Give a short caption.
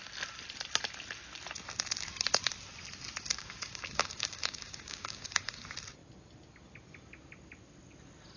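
Sausages dropped into hot oil in a steel wok over a wood fire.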